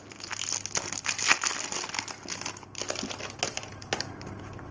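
Topps Match Attax trading-card pack wrapper being torn open and crumpled by hand: irregular crinkling and tearing that dies away about four seconds in.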